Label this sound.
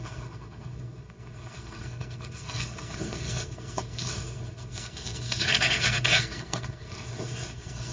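book pages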